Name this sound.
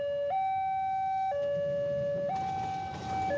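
level crossing alarm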